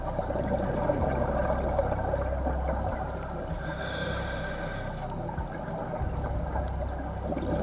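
Underwater ambience picked up by a diver's camera: a steady rush of water noise, with a brief hiss from about three and a half seconds in that lasts a second or so.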